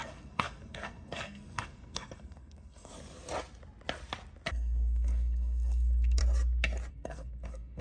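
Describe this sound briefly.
Long chopsticks clicking and scraping against a metal basin as cold noodles dressed with chili oil are tossed and mixed, a quick irregular run of clicks.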